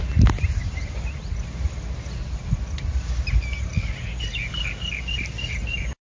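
Outdoor ambience of small birds chirping, with a quick run of repeated chirps near the end, over a low rumbling noise. There is a single sharp knock about half a second in, and the sound cuts off suddenly just before the end.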